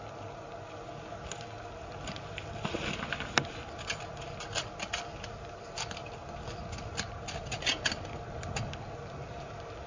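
Light rustling and scattered sharp clicks as a person moves about and handles things at a brushwood lean-to shelter, the sharpest click a little over three seconds in, over a steady faint background.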